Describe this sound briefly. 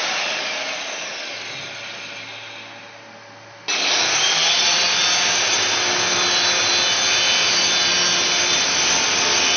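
Handheld electric cutter with a small circular blade slicing through a white polystyrene (PS) sheet, the motor whining steadily under the cut.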